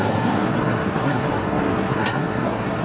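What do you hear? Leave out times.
Steady noise of a passenger ferry under way: engine drone mixed with the rush of water churned up in its wake.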